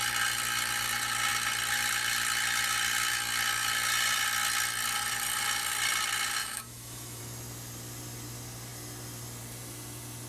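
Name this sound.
bench grinder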